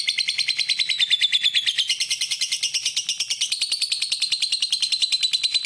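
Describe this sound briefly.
Lovebird 'ngekek': a long, rapid, high-pitched chattering trill.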